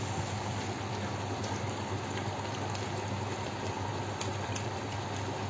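Steady kitchen background of a low hum under an even hiss, with a couple of faint clicks about four and a half seconds in.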